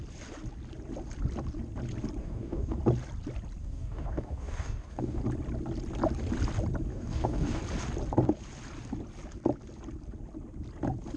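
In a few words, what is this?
water on kayak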